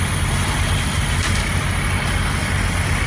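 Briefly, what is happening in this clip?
Houseboat's engine running steadily while underway, heard from on board as an unchanging low drone.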